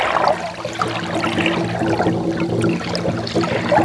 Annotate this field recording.
Ausserhalb der Mühle nahe am Bachzufluß an einem Wasser-Filterbecken. Der Klang des bewegten, leicht sprudelnden Wassers. Outdoor near the small stream that leads into the river Our. At a water filter basin. The sound of the moved and mild sparkling water.